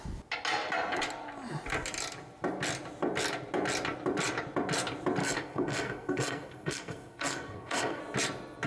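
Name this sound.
ratchet wrench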